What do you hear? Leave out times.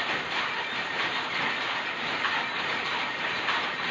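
Shuttle loom converted to a rapier loom, running and weaving plain cloth, with other power looms running around it: a loud, steady, rapid clatter.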